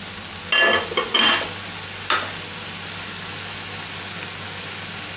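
Rice and vermicelli simmering with a steady soft sizzle in a covered-then-opened frying pan, the water not yet fully absorbed. A glass pan lid clinks sharply twice about half a second in, then gives a lighter tap.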